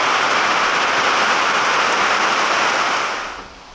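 Steady rush of floodwater running across a saturated barn floor as water wells up out of the ground; it fades out near the end.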